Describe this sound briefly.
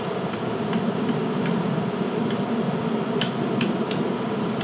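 Scattered sharp clicks and taps of a chipmunk and a blue jay picking at and cracking birdseed on a wooden stump.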